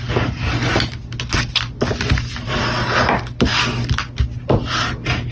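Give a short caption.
Folded cardstock card being opened, closed and handled.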